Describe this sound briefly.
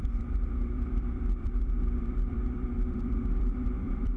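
2003 Daihatsu Terios driving at a steady cruise, heard from inside the cabin: a constant low road rumble under a steady engine drone whose pitch drifts slowly up and down.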